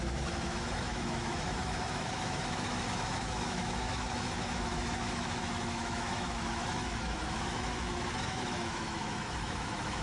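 Heavy dump truck's diesel engine running steadily while the hydraulic hoist tips the dump bed up.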